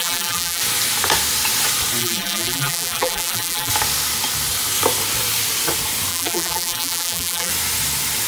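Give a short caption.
Beef shanks searing in hot oil in a pot, a steady sizzle, with a wooden spoon stirring and knocking sharply against the pot about half a dozen times.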